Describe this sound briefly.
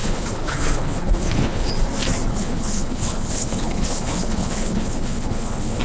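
Quick repeated rubbing strokes across the glass face of an interactive touchscreen whiteboard as handwritten pen annotations are wiped off.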